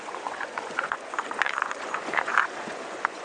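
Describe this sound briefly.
A river stream running steadily.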